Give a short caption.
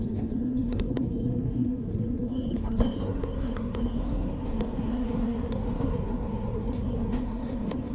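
Steady running drone of a train heard from inside the carriage, with scattered short clicks and knocks.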